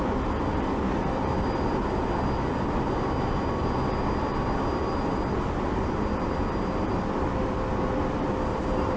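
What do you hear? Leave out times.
Tobu Tojo Line electric train running at speed, heard from inside the passenger car: a steady rumble with faint steady high tones over it.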